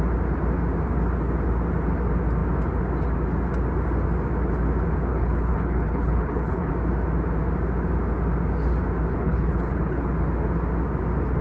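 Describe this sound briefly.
Airbus A321neo cabin noise, loud and steady, from CFM LEAP-1A turbofans and the airflow past the fuselage: a deep rumble under a rushing hiss.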